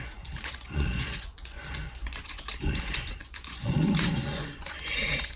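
Close, irregular clicking and crinkling of small paper packets being handled and opened by hand, with a few low vocal sounds in between.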